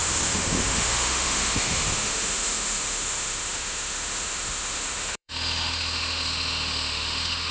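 Diesel engine of a New Holland 3630 tractor running while bogged in deep mud. After an abrupt cut a little past halfway, the steadier low hum of a Massey Ferguson tractor's engine, also stuck in the mud.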